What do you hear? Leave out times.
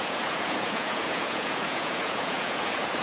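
Small waterfall on a rocky mountain creek, water pouring over boulders into a pool with a steady, even rush.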